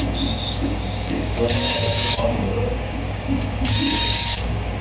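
Corded electric screwdriver running in short bursts as it backs out the small screws of a smartphone's midframe: two bursts, about two seconds apart, over a steady low hum.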